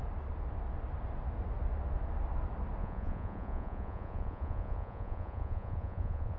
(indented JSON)
{
  "title": "Crossland Rd, Reading, UK - Reading Quaker Meeting House Graveyard",
  "date": "2017-11-08 12:40:00",
  "description": "A ten minute meditation in the graveyard behind the Quaker Meeting House in Reading. (Sennheiser 8020s spaced pair with SD MixPre6)",
  "latitude": "51.45",
  "longitude": "-0.97",
  "altitude": "44",
  "timezone": "Europe/London"
}